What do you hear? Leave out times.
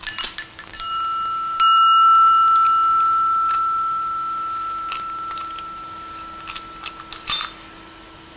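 Antique hand-forged iron padlock being opened by hand: a few metallic clicks from the mechanism.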